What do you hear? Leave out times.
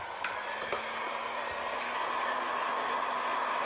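Porter-Cable electric heat gun running, a steady blowing rush with a motor hum under it, heating the edge of a Kydex holster.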